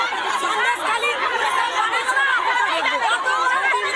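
A crowd of women all talking and shouting at once in protest, their voices overlapping into a steady, loud din with no single voice standing out.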